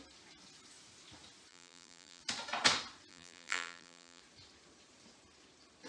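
Kitchen utensils and cookware being handled: a brief clatter about two and a half seconds in, then a single sharp clink a second later, over a faint steady background.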